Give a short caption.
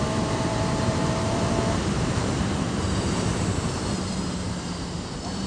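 Sport motorcycle engine running under way over rushing wind and road noise.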